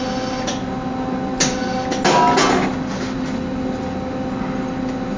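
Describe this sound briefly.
Irregular light metallic clicks and clinks of tools and steel being handled at a welding bench.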